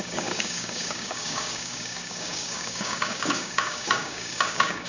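Felt chalkboard eraser rubbing back and forth across a chalkboard: a steady scrubbing hiss that stops near the end, with several light ticks and knocks in the second half.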